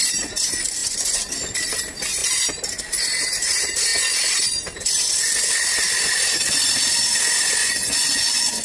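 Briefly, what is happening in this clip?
Indian Railways passenger coaches rolling past close by with a steady rumble, the wheels clicking and clattering over rail joints.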